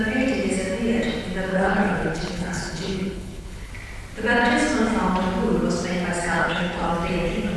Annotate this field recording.
Bygdea Kyrka visit. Doors, entry, CD-guide tour with varying quality of speakers as you walk down the centre aisle. Doors.